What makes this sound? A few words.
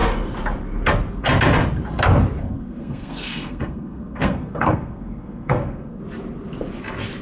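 sheet metal brake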